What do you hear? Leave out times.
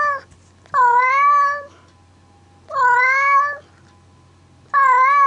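Domestic cat meowing repeatedly.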